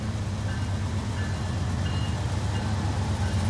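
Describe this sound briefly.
Three GE C44-9W (Dash 9) diesel locomotives approach and pass, their engines rumbling louder as they draw near.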